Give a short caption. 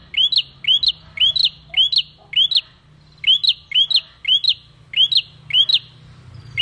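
Caged prenjak singing.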